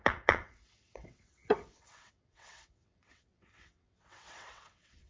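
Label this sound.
mortar and pestle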